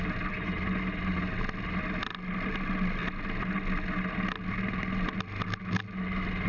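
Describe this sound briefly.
KTM trail bike's engine running under load, heard close from a camera mounted on the bike, its pitch shifting as the throttle opens and closes.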